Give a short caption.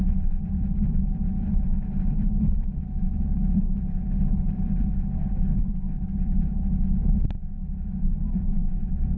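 A bowrider running across choppy water: a steady loud drone of engine, wind and water, with a faint steady whine.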